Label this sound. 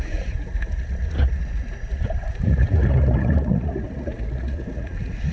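water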